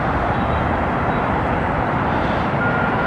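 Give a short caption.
Steady hum and hiss of distant city traffic heard from high above.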